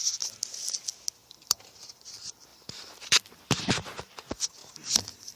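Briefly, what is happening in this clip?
Handling noise from fingers rubbing and tapping on a phone right at its microphone.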